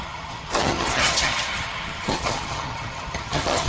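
Tennis ball struck by rackets and bouncing on the court during a rally, four sharp knocks spaced about half a second to a second and a half apart, over a steady low hum.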